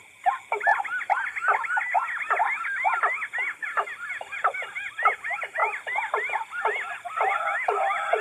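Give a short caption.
Mixed recording of rail calls (watercock, white-breasted waterhen and crake) playing as a bird lure.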